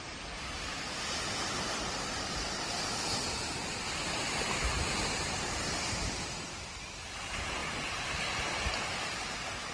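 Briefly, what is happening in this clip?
Small waves breaking and washing up a sandy beach.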